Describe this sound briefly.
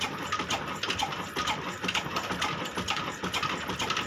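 Old horizontal single-cylinder stationary diesel engine with a heavy flywheel running, an even rhythm of firing knocks with metallic clatter.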